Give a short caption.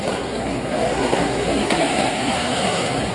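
Ice hockey game noise picked up by a net-mounted camera: a dense, muffled hiss and rumble of skates on ice and the rink, broken by three sharp clacks.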